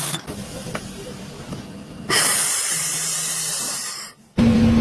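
Hissing of a handheld laser welding head at work, in short cut-together takes: a softer hiss, then a louder hiss that stops abruptly about four seconds in, then, after a brief gap, a hiss with a steady low hum.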